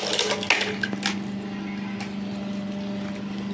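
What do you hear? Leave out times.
Hydraulic log splitter running: its motor-driven pump hums steadily.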